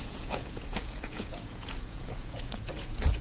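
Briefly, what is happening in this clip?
A person biting into and chewing crispy deep-fried opo squash fritters: irregular, sharp crunches.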